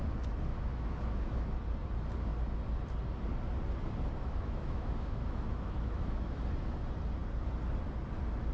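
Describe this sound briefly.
DAF XF 480 truck's PACCAR MX-13 straight-six diesel running while driving, together with tyre and road noise: a steady low rumble that does not change.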